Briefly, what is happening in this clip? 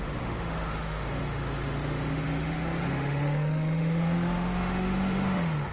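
Honda CB300F single-cylinder motorcycle engine accelerating.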